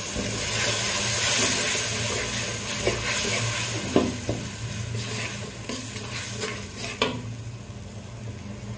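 Spice paste sizzling in hot oil in a large aluminium pot while a long metal spoon stirs and scrapes it, with a few sharp scrapes against the pot. The sizzle dies down near the end once the stirring stops.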